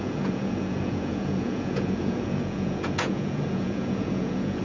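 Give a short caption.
Steady drone of a Lockheed L-188 Electra's four Allison 501 turboprop engines heard inside the cockpit while taxiing.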